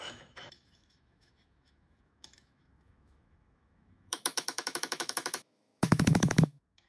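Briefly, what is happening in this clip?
Hand assembly of an AR-pattern rifle lower receiver: small metal parts clicking and scraping as a detent spring, detent and buffer tube are fitted.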